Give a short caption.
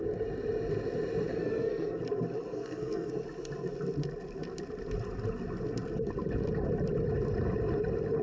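Underwater ambience picked up by a camera microphone beneath the surface: a muffled, low rumble and gurgle of water.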